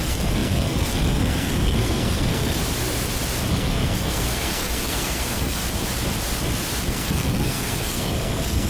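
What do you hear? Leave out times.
Loud steady rushing hiss of wind and static on the onboard audio of a Mini Sky Walker FPV model plane in flight, with a faint steady whine underneath.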